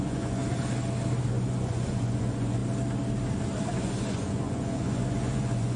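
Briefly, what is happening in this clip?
Passenger ferry's engines running steadily under way, a low continuous drone with a faint steady whine above it, under an even rush of wind and water.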